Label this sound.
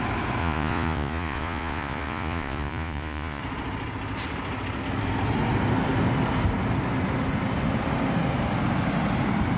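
garbage truck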